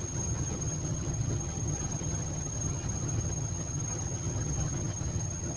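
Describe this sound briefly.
A boat's engine running steadily with a constant low hum, and a thin high-pitched whine held over it.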